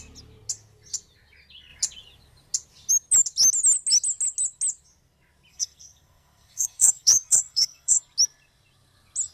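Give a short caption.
Orange-bellied flowerpecker (kemade) singing.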